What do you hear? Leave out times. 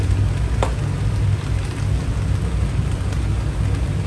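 Fried rice sizzling with a steady hiss in a pot on the stove while it is stirred with a wooden spoon.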